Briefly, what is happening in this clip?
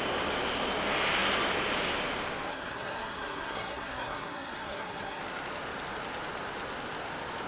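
ANA Boeing 767-300ER jet engines through touchdown and landing roll: a loud, steady jet noise that swells and fades several times.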